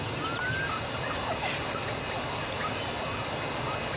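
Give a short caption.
Dark-backed wood-quail calling: a quick run of short whistled notes.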